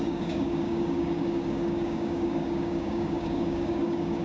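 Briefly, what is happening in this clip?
Lab equipment hums steadily, with a few sharp metallic clinks as a stainless-steel beaker in a chain clamp is handled and set under a laboratory stirrer.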